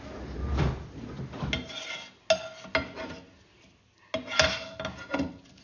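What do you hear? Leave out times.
A spatula clinking and scraping against a frying pan: several sharp clinks with a brief metallic ring.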